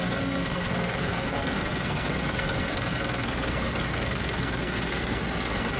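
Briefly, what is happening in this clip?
Sumitomo SH210 long-reach hydraulic excavator's diesel engine running steadily.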